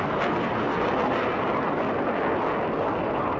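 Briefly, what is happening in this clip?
Jet engine noise from the Blue Angels' F/A-18s flying overhead in formation.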